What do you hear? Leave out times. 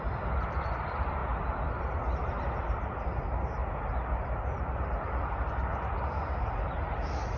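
Small birds chirping now and then over a steady rushing outdoor background with a low rumble.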